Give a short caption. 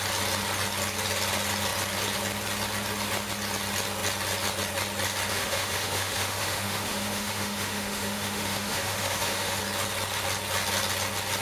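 454 cubic inch small-block Chevy stroker V8 race engine with a solid roller cam, running on a run stand.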